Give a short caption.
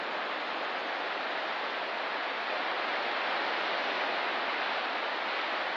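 Ocean surf heard as a steady wash of noise, with no separate wave breaks, only slight slow swells in loudness.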